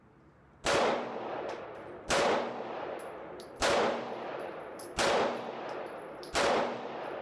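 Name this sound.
pistol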